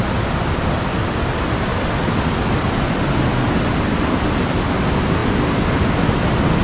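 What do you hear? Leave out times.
Steady rushing of a river, slowly growing a little louder.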